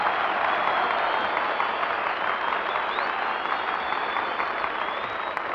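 Theatre audience applauding steadily after a hot-jazz band finishes a number, heard on an old live concert recording with no high treble.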